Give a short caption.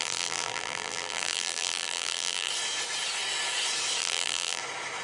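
Electric bench grinder running with a steady motor whine while a large steel butcher's knife is sharpened on its stone wheel.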